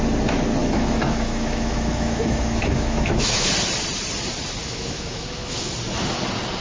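Passenger door of a JR Shikoku 8000 series express car closing, with a few light clicks and then a sudden loud hiss of air about three seconds in that fades over a second. A second, fainter hiss starts near six seconds, over a steady low hum from the standing train.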